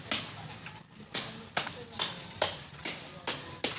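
A knife hacking at a hanging, skinned goat carcass: eight sharp chops, most about half a second apart, with a longer gap after the first.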